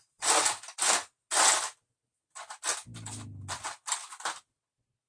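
Cardboard and plastic Monopoly pieces rustling and clattering as hands rummage through the game box, in short scraping bursts: three loud ones in the first two seconds, then a quieter flurry of shorter ones.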